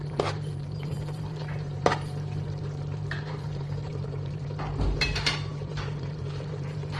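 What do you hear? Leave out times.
Fish in tomato sauce with carrots bubbling and sizzling in a cooking pot.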